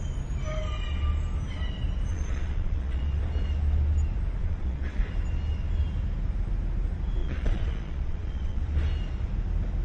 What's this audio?
school bus with squeaky air brakes passing from left to right
A school bus passing from left to right with very squeaky air brakes on a quiet residential street. Recorded as I was testing a new rig on August 14, 2007 -- Zoom H4 and a pair of Cad M179 microphones on a home-made Jecklin disk.